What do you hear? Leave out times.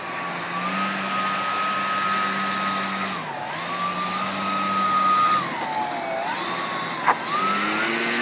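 RC model plane's motor and propeller running as it taxis over grass.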